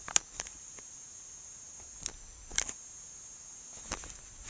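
Paperback book being handled: a few short, faint crackles and rustles of its paper pages, scattered irregularly.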